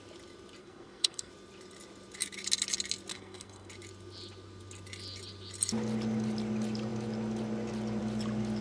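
Boat outboard motor running steadily with a low, even drone that starts abruptly about five and a half seconds in. Before it, the water is quiet apart from a click and a short burst of clicks and rattles about two and a half seconds in.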